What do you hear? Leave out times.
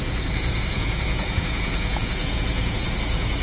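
AH-1 Cobra helicopter in cruise flight heard from inside the cockpit: loud, steady turbine and rotor noise with a faint high whine, unchanging throughout.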